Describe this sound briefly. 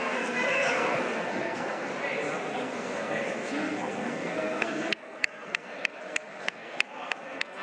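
Spectators' voices and chatter echoing in a school gymnasium.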